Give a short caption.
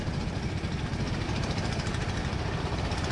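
Racing go-kart engine running hard at speed, heard from onboard, its note shifting up and down through the corners, with a hiss of wind across the microphone.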